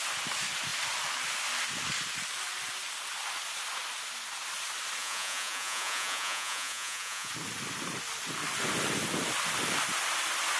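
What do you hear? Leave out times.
Skis sliding over snow: a steady hiss, with a few brief low rumbles of wind on the microphone.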